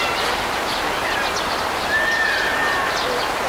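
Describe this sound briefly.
Steady outdoor ambience of distant city noise, a constant hiss, with a few short whistled bird calls.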